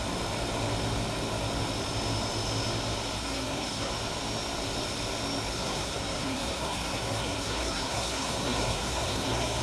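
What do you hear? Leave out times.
A de Havilland Canada Twin Otter turboprop seaplane on floats taxiing on the water: a steady propeller and engine drone with a high turbine whine.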